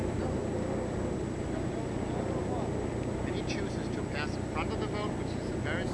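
Steady low drone of the UC3 Nautilus submarine's engine as it runs on the surface, with faint voices in the background.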